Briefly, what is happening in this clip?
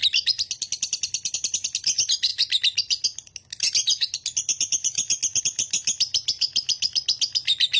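Fischer's lovebird singing one long, rapid, high chattering trill without a pause for breath. This is the 'ngekek panjang' long chatter that marks a 'konslet' lovebird.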